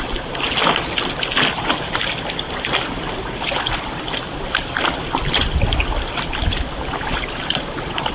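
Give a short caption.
Steady hiss of rain on pond water with sharp drop ticks, and the splashing of white-tailed deer wading through the shallows, with a few low thumps.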